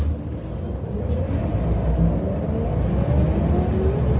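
Scania L94UB bus accelerating, heard from inside the cabin: a sharp thump at the very start, then a low rumble with a thin whine rising in pitch. The whine drops back and climbs again about three seconds in, as the automatic gearbox shifts up.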